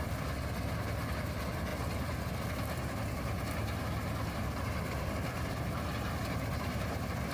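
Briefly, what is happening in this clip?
Laverda M100 AL combine harvester running while harvesting wheat: a loud, steady mix of engine drone and rushing machinery, heard close up on the machine.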